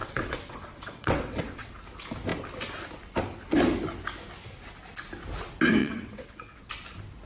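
Cooked crustacean shell being cracked and pulled apart by hand: a few sharp cracks, the loudest a little under halfway through, with smaller clicks of shell between.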